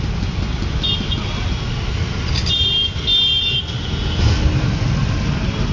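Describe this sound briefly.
Steady road-traffic rumble with vehicle horns tooting.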